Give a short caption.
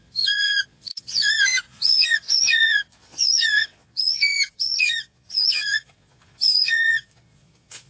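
Changeable hawk-eagle calling over its prey.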